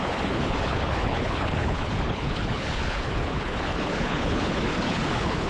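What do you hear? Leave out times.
Whitewater rapids rushing loudly close by, with wind buffeting the microphone.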